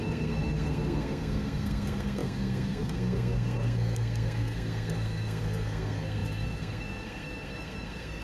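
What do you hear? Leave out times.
Cabin noise of a McDonnell Douglas MD-80 rolling on the ground after landing: a steady low rumble with the drone of its rear-mounted Pratt & Whitney JT8D turbofans and a thin steady whine.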